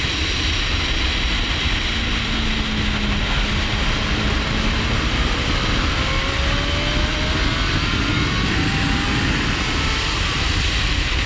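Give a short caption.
Wind rushing over a shoulder-mounted action camera on a Honda CBR1000RR Fireblade SP at track speed, with the four-cylinder engine faint beneath it, its pitch rising and falling as the revs change.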